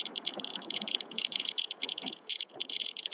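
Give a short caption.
Bicycle freewheel ticking rapidly and unevenly, a fast run of light metallic clicks, over low wind and tyre hiss from riding.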